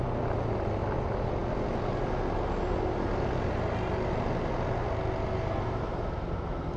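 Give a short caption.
Honda Click scooter's single-cylinder engine running steadily while riding through city traffic, heard from on the bike with road and wind noise.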